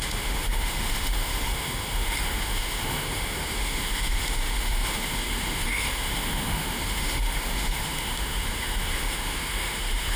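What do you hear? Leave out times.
Wind buffeting the microphone over the steady wash of small breaking surf.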